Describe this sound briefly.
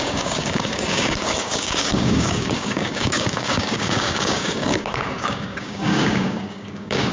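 Hands tearing open a mailing envelope and crumpling the packaging.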